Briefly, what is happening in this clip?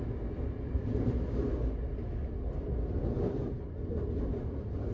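Interior running sound of a Toei 5300 series train with Mitsubishi GTO-VVVF control: the steady rumble of the moving car, with wheels clicking over rail joints.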